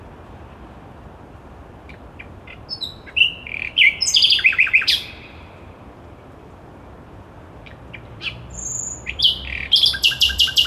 Berlin, Luisengärten - Kreuzberg nightingale
Berlin Kreuzberg, Luisengärten, nightingale. did not expect one here. this little gras land (former berlin wall area) will probably disappear soon because of a housing project.
Berlin, Germany, 15 May 2011, ~01:00